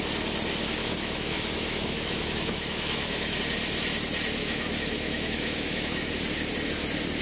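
Multicrop thresher running steadily while threshing groundnuts: a constant low engine drone under an even rushing hiss.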